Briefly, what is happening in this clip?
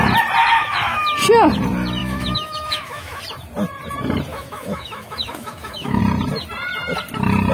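Farmyard animal sounds: chickens clucking and a rooster crowing.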